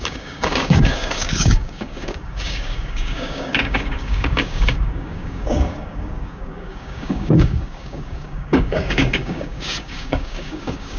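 Handling noise and scattered knocks as a wet metal valve wheel is lifted out of a plastic bucket and set down on a wooden workbench, the loudest knock about seven seconds in.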